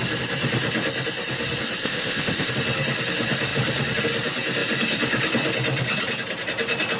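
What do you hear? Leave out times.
Bowl gouge cutting a spinning river birch bowl blank on a wood lathe: a continuous cutting noise over the hum of the running lathe.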